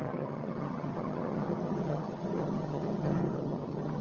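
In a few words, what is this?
thunder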